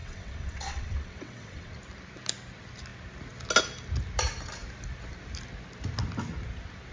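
Close-up eating sounds of a man gnawing and sucking meat off a piece of chicken held in his fingers: scattered sharp mouth clicks and smacks, the loudest about three and a half seconds in, over soft low chewing thumps.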